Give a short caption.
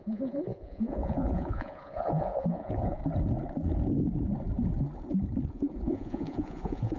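Muffled, uneven water noise heard with the microphone under water: sloshing and gurgling with a low rumble, swelling and fading as the camera moves through the water.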